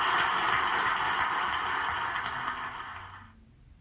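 Audience applauding, dying away about three and a half seconds in.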